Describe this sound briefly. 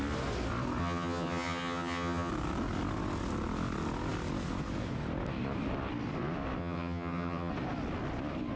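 Several off-road dirt bike engines running and revving together, pitch rising and falling continuously, as riders gun their bikes to get through a jam of downed bikes on a loose dirt climb.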